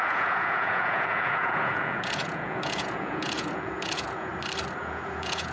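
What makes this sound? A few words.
train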